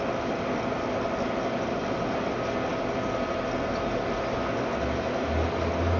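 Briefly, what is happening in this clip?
Steady mechanical hum: several steady tones over an even hiss.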